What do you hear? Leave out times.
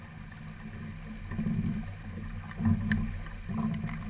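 Wind rumbling on the microphone of an onboard camera on a small racing keelboat under sail, with water rushing along the hull.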